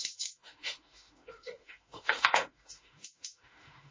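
Steel bonsai scissors clinking and rattling against a wooden tool tray as they are picked up and handled: a scatter of sharp clicks, loudest in a quick cluster about halfway through.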